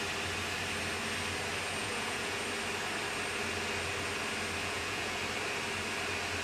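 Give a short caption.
Tour boat's engine running steadily under way: an even drone with a constant rushing hiss over it.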